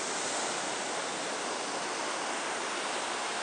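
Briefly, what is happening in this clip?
Ocean surf breaking on a sandy beach: a steady wash of rushing water that swells and eases as the waves come in.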